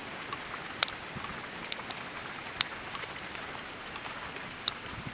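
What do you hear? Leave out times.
Heavy rain and hail pelting down in a storm: a steady hiss with sharp clicks of hailstones striking now and then.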